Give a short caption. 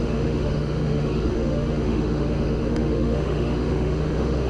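John Deere 6930 tractor's six-cylinder diesel engine running steadily.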